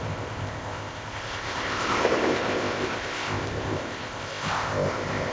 觀海路一段, Xinwu Dist., Taoyuan City - sound of the waves
in the beach, Seawater high tide time, sound of the waves
Zoom H2n MS+XY